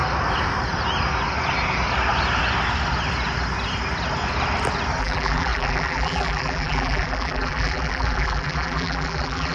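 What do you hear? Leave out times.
Dawn insect chorus of crickets chirring in a steady, finely pulsing trill over a low rural rumble.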